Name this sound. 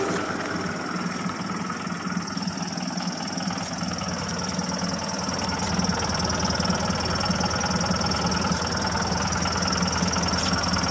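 truck engine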